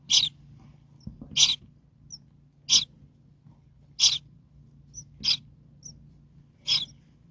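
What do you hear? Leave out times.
Nestlings begging.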